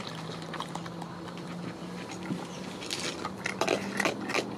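Raccoon chewing dry kibble from a metal bowl, with light crunches at first and sharp, louder crunches and clicks from about three seconds in as it digs back into the bowl. A faint steady hum runs underneath.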